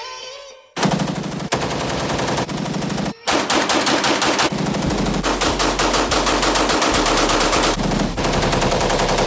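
Pistol fire in an indoor shooting range: shots crack in quick succession, starting suddenly about a second in, with a brief break a little after three seconds.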